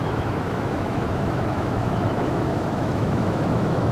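Die-cast toy aeroplane rolling along a plastic toy track, a steady rumble.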